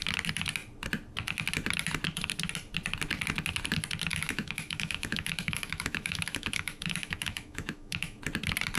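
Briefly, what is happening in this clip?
Typing on a Monsgeek M3 mechanical keyboard fitted with YUNZII Milk linear switches, factory-lubed: a dense, steady run of keystrokes broken by a few brief pauses.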